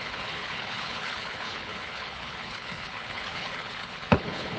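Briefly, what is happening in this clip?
Fireworks display.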